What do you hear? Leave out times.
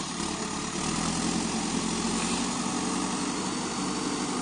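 JCB 3DX backhoe loader's diesel engine running under load as the front loader bucket works soil.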